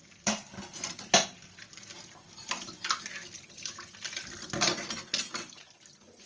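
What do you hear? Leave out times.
Tap water running into a stainless-steel kitchen sink as dishes are washed and rinsed by hand, with scattered knocks and clatter of plates and pots.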